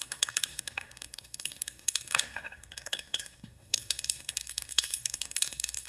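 A spoon stirring a thin alcohol-and-aloe-vera-gel mixture in a glass bowl, clinking quickly and repeatedly against the glass.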